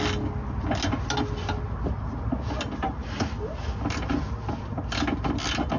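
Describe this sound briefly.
Hand socket ratchet clicking in short, irregular runs as a bolt is threaded in by hand on a car's transmission crossmember. The bolt is going in right, with a little thread friction.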